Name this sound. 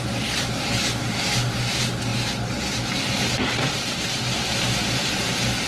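frying pan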